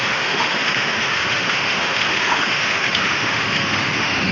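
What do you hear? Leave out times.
Heavy rain pouring down in a steady, dense hiss, with water running across paving.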